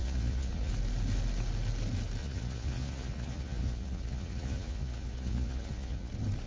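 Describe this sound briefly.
Heavy tropical rain beating on a car, heard from inside the cabin: a loud, steady hiss of rain over the constant low rumble of the car moving on a wet road.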